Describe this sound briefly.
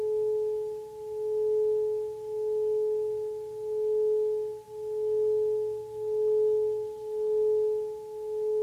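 Metal singing bowl sung by circling a wooden stick round its rim.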